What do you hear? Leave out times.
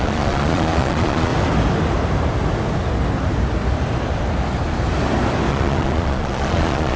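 Sea water washing and wind buffeting the microphone.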